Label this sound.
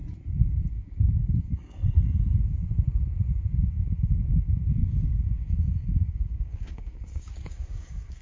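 wind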